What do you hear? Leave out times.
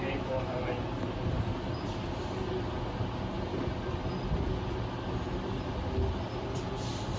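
Interior running noise of a Sydney Trains double-deck electric train: a steady rumble of wheels on track with a little rattle. It runs out of a tunnel and slows along an underground platform.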